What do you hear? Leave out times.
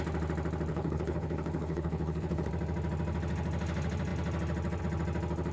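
10 HP electric piston air compressor running steadily, with a fast, even pulsing from the pump's pistons over the motor's hum.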